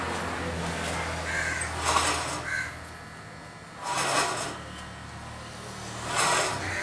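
A crow cawing three times, about two seconds apart, with harsh short calls over a low steady hum.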